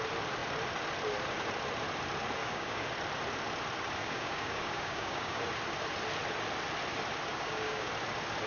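Steady street noise of idling vehicles and traffic along a wet road, a continuous hiss with a low engine rumble under it; it turns duller just before the end.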